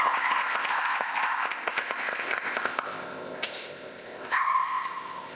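Kendo kiai: drawn-out shouted cries from the fencers at close quarters, amid many sharp clacks. A second loud, held kiai starts about four and a half seconds in.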